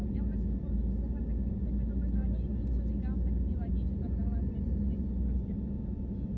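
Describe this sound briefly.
Cabin sound of an Airbus A321neo on its takeoff roll: loud, steady engine and runway rumble heard from a seat beside the wing.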